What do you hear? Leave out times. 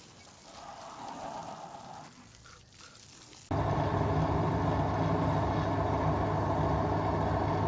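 A hose sprays water over a tractor engine.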